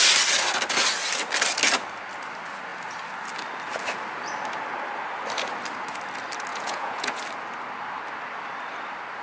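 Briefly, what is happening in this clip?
Vinyl wrap film being cut with a razor blade and pulled off the grille: scattered clicks and crackles.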